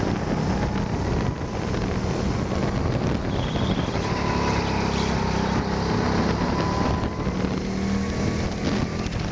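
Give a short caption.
Rental go-kart running hard around a track, heard from onboard: its drive note rises and falls repeatedly as the kart accelerates and slows, over a steady hum and a haze of running noise.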